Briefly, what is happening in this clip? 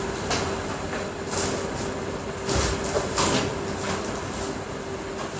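Irregular clicks and rustles of small objects being handled, about a dozen over the stretch, over a steady low hum.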